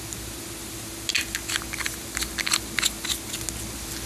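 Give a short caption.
Sparse faint clicks and taps of a nail polish bottle and its brush being handled and dabbed onto slime over a glass bowl.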